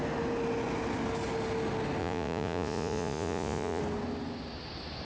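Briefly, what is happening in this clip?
Jet engines of a Boeing 747 airliner roaring on climb-out.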